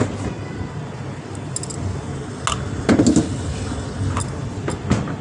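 A few knocks and metallic clinks as a steel bowl with a steel lid is handled and set on a refrigerator shelf. The loudest knock comes a little past halfway.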